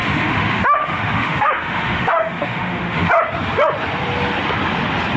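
Young hunting dog, a beagle cross, yelping about six times in quick, uneven succession, each yelp sliding down in pitch, over a steady hiss.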